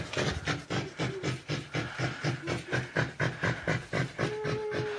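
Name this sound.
dog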